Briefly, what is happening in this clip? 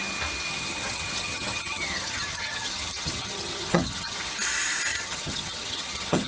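Star SST-16 CNC Swiss-type lathe working through a cycle on stainless steel tubing.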